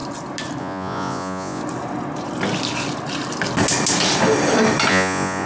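Gas stove burner being lit: the knob is turned and the spark igniter clicks rapidly, a quick run of sharp ticks a bit under four seconds in, lasting about a second and a half.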